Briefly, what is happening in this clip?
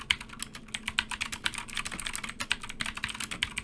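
Typing on a slim low-profile keyboard.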